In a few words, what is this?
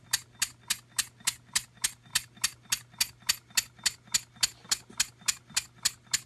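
model engine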